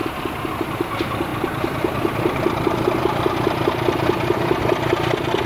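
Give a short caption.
Heritage mainline diesel locomotive approaching under power, its engine working hard and growing louder as it nears.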